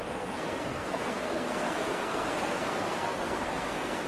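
Steady rushing noise with faint voices in the distance.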